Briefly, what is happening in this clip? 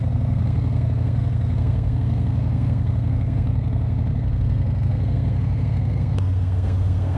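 Harley-Davidson touring motorcycle's V-twin engine running steadily.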